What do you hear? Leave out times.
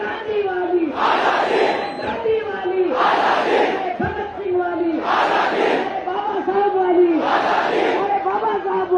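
A large crowd of protesters chanting a slogan in unison over and over.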